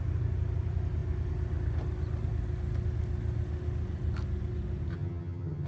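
2016 Buick Cascada's 1.6-litre turbocharged four-cylinder engine idling, a steady low hum.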